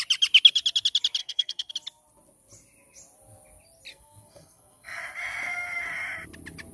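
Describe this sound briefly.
Scaly-crowned babbler (asi topi sisik) singing three rapid trills of fast repeated high notes; the first trill rises in pitch as it goes.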